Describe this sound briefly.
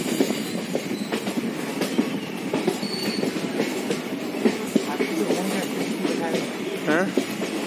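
Amaravati Express passenger train running at speed, heard from an open door of a moving coach: a steady rumble of wheels on the rails with frequent clicks from the rail joints.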